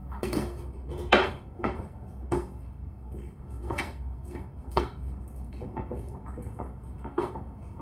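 Wooden spatula knocking and scraping against a frying pan while penne is stirred through a thick white sauce, in irregular soft clacks about every half second.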